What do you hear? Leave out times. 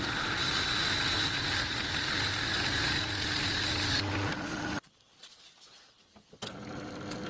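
Metal lathe running with a tool facing a bronze cylinder end cover, a steady motor hum under a bright hiss from the cut.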